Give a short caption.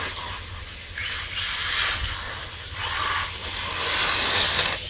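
A radio-controlled off-road car running on a dirt track.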